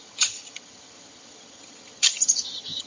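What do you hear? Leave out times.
Taurus 1911 Commander .45 ACP pistol firing.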